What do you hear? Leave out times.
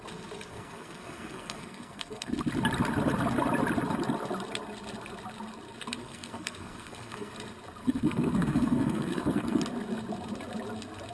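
A scuba diver breathing out through a regulator, recorded underwater.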